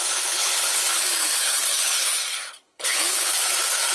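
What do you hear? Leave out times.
Black+Decker power file, a narrow-belt sander, grinding on a metal bar held in a vice, putting flat spots on it so a drill bit won't slip.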